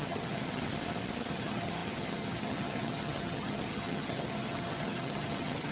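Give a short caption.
3D-printed rotating detonation rocket engine combustor firing steadily at full burn. A loud, unbroken rushing noise with a steady tone running through it.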